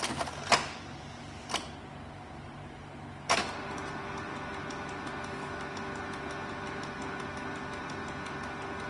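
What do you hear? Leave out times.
Canon Pixma G2010 inkjet printer working through its print-head cleaning cycle.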